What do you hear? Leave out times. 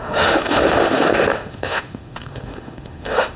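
Close-miked eating sounds: chopsticks picking garlic topping from a grilled oyster shell, with wet mouth clicks and chewing.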